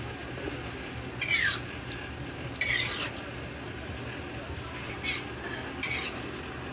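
Oil sizzling on a flat griddle under frying hotteok, with four short metallic scrapes and clinks as a steel hotteok press is worked against the griddle.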